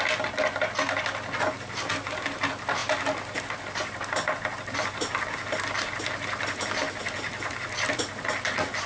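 A small batch of two-part epoxy being stirred on a mixing pad, with rapid, irregular scraping and ticking from the stirring.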